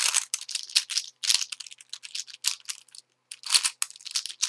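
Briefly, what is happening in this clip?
Plastic layers of a Witeden 3x3x9 cuboid twisty puzzle clicking and clacking as they are turned fast by hand, in bursts of rapid turns broken by short pauses.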